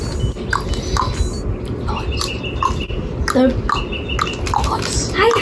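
Crinkling and crackling of a small plastic candy wrapper, a Skittles pack, handled and torn open by hand in small scattered bursts.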